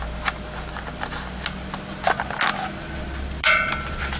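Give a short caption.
Plastic latch clasp on a trail camera's housing being handled and fastened: a scatter of small clicks.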